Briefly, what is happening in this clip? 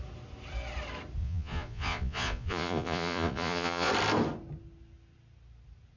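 Cordless impact driver sinking a long screw into stacked 2x6 lumber: a few short trigger bursts.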